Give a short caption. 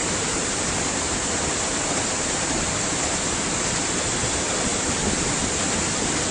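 Floodwater rushing fast down a street, a steady, even rush of water.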